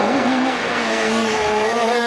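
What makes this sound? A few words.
rally car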